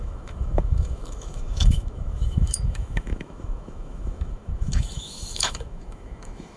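Close handling noise of fishing tackle: scattered small clicks and rustles as a soft-plastic worm is rigged on a shaky head hook and a spinning reel is picked up, over a low uneven rumble on the microphone. A short hissing rustle comes near the end.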